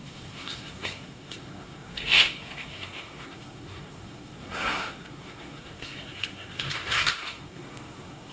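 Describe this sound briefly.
A handful of separate clicks and clacks of small plastic and metal parts of an IBM Model F keyboard being handled as it is taken apart.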